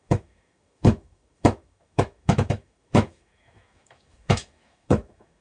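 Pillow drumming: a pillow struck about eleven times as a drum, in an uneven, halting beat, with a quick flurry of hits near the middle and a pause before the last few strokes.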